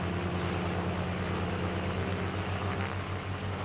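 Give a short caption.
A de Havilland Devon's two six-cylinder Gipsy Queen piston engines running steadily together on a ground run, both propellers turning.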